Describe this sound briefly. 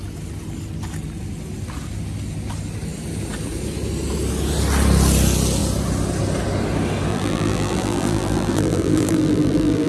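Road traffic on a wet street: a steady low engine hum.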